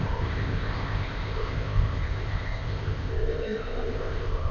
Zhongshan District, Keelung - soundwalk
Walking through the old mall, Sony PCM D50 + Soundman OKM II
台北市 (Taipei City), 中華民國, 24 June, 18:00